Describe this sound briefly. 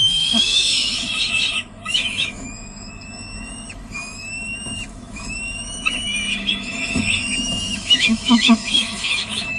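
Peregrine falcon nestlings begging for food with repeated high-pitched calls, some long and harsh.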